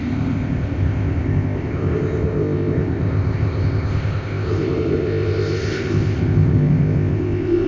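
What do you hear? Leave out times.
Road noise inside a car driving on a wet highway.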